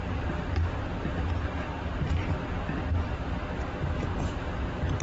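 A few faint, scattered clicks from computer keys and a mouse over quiet room tone.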